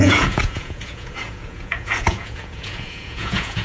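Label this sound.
dog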